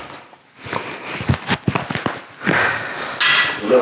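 Light clicks, taps and rustling as a man handles his gear and puts on a disposable dust mask, with a short breathy rustle near the end.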